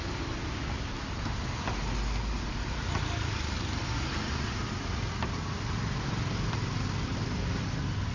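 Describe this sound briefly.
Steady street traffic: motorbikes and other vehicles running past on a city road, a continuous low hum of engines and tyres.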